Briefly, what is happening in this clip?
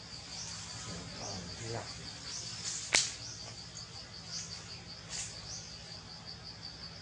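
Insects trilling steadily in a rapid, even pulse.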